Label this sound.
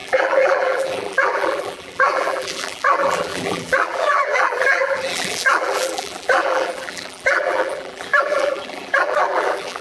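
dog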